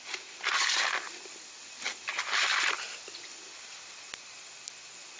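Handling noise of a rubber-gloved hand turning a rough crystal rock specimen: two short scraping rustles, about a second and two and a half seconds in, then two faint clicks near the end.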